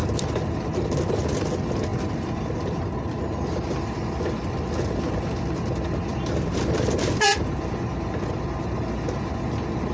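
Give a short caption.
Steady road and engine noise of a vehicle driving at speed on a highway, heard from inside.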